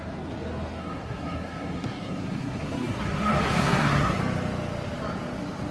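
A motor vehicle passing by, growing louder to a peak about three and a half seconds in and then fading, with a whine that rises and falls in pitch across the pass.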